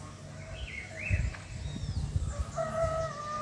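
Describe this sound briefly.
Birds calling: short chirps.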